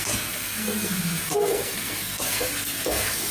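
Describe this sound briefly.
Chicken pieces sizzling in spice masala in a metal kadai while a metal spatula stirs and scrapes them, with several sharp clinks of metal on the pan.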